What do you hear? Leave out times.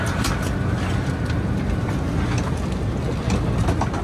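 Steady low hum of an Airbus A320 cabin at the gate during boarding, with a few sharp clicks and knocks.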